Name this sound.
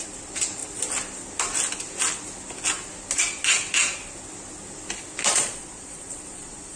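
knife chopping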